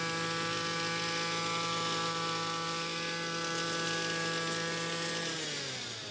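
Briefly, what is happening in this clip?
Kioritz (Echo) SRM2501D two-stroke brush-cutter engine idling.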